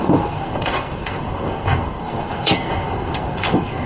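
Metal fork scraping and clicking against the inside of a glass jar of sauerkraut as it is dug out: about six light, irregular clicks and taps, the sharpest about two and a half seconds in.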